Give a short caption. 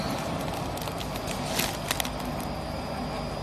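ATM 420W automatic chips weighing and packing machine running with a steady hum, overlaid with irregular sharp clicks and the crinkle of filled plastic bags knocking together on its rotary collecting table.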